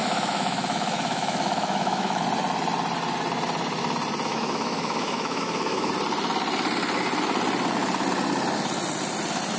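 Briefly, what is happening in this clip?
Shrachi power tiller's 15 hp single-cylinder diesel engine running steadily with a knocking diesel clatter as the tiller is driven over a bed of straw.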